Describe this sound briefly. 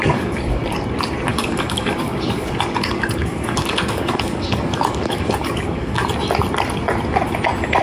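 A small dog eating dog food from a stainless steel bowl: wet chewing and lapping, with many small, irregular clicks.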